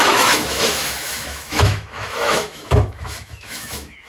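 Pasted lining paper rustling and crinkling as it is slid and pressed against the wall, with two dull thumps, the first at about two seconds and the second a second later.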